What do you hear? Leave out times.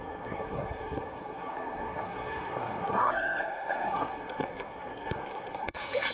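Sea water sloshing and splashing around a camera held at the surface.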